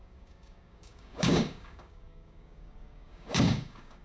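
Two golf iron shots hit into an indoor simulator screen, about two seconds apart: each a loud, sharp crack with a short ring after it.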